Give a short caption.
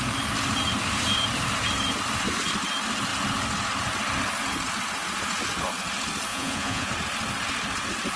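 John Deere combine harvester running under load as it cuts an oilseed crop: a steady engine drone with the noise of its header and threshing works.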